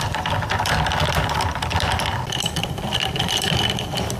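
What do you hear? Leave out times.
A metal straw stirring iced coffee in a glass: ice cubes and the straw clink against the glass in quick, irregular clicks with a light glassy ring.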